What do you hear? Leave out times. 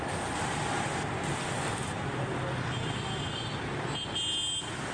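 Dense street traffic of motor scooters and cars: a steady drone of small engines and tyres.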